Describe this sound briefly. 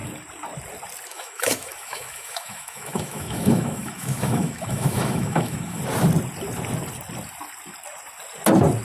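A grounded canoe being worked free in a shallow riffle: irregular splashing and sloshing water with four sharp knocks.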